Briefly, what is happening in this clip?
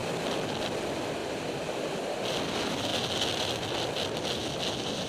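Triumph Street Triple's three-cylinder engine running at road speed under heavy wind rush on the bike-mounted microphone.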